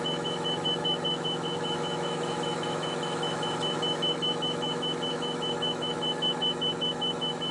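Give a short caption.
Enstrom F-28F helicopter's low rotor RPM warning horn sounding as a fast, evenly pulsed high beeping, over the steady drone of the piston engine and rotor in a hover: the rotor RPM has dropped below its normal range.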